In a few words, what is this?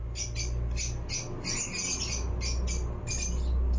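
lovebird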